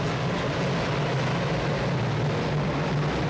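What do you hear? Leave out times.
Pack of big-block dirt Modified race cars with V8 engines running at speed around the track, a loud, steady drone of many engines together.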